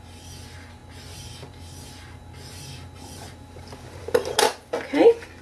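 Bone folder drawn along the groove of a scoring board, pressing a score line into thick card: a faint scraping rub. About four seconds in, louder clatter and knocks as the card and tool are handled.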